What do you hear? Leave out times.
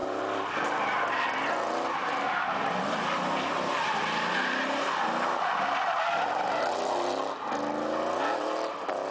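V8 Holden Commodore drifting: the engine revs up and down over and over while the tyres squeal continuously.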